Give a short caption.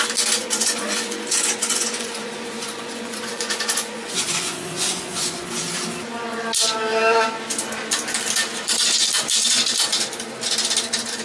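Metal clamp parts and tools handled on a steel workbench: clinks, clacks and scrapes.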